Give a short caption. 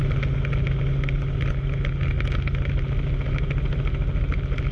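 Helicopter engine and rotor noise heard inside the cabin in forward flight: a loud, constant drone with a steady low hum.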